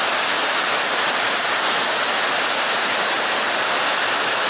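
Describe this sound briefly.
Flowing stream water rushing steadily and evenly.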